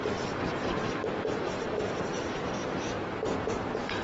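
Felt-tip marker writing on a whiteboard: about half a dozen short, faint squeaks and rubs of the tip on the board.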